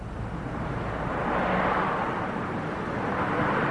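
Outdoor street noise with a vehicle going by, swelling to a peak about halfway through and then easing off.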